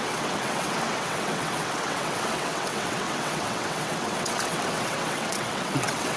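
Shallow river water running over and around rocks, a steady rush. Two faint short clicks sound over it, about four and a half and six seconds in.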